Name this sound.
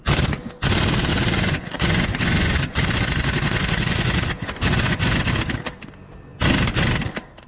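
impact wrench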